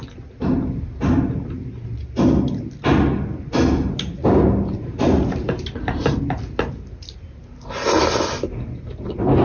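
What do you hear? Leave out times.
Close-miked wet chewing and lip-smacking of a person eating rice, chicken curry and greens by hand.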